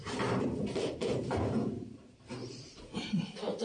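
Low talk with a couple of sharp knocks about a second in, as a heavy metal wood stove is shifted and shimmed level on its feet.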